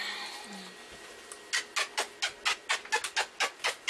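Small dog yapping in a fast run of about a dozen short, sharp barks, around four a second, starting a little under halfway in. The dog is freaking out, upset by the noise.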